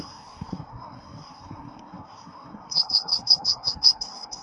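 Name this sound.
whistle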